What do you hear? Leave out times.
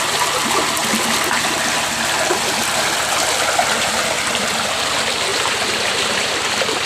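Shallow stream rushing over rocks and past bare feet, a steady wash of flowing water.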